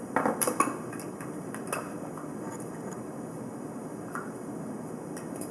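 Small plastic makeup containers being handled: a quick cluster of light clicks and taps about half a second in, another click a little later, then a few faint ticks.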